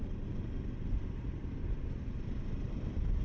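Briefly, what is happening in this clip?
Riding noise from a Kawasaki Versys 650 motorcycle at road speed.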